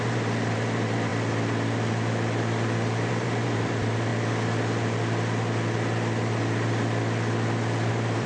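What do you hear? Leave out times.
Single-engine light aircraft's engine and propeller droning steadily, heard from inside the cabin, with a low hum that holds one pitch throughout.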